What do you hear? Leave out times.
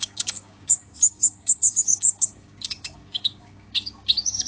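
Caged male kolibri ninja sunbird singing without letup: rapid, sharp high chirps and fast trills with only brief pauses. A steady low hum runs underneath.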